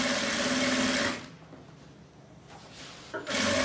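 Sewing machine stitching a seam that joins two denim jeans hems. It runs for about a second, stops for about two seconds, then starts up again near the end.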